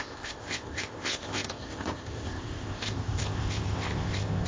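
Quick rasping strokes of a nail-studded wooden fish scaler dragged over a large katla carp's scales, several strokes a second, flicking scales off. A low steady hum comes in about halfway.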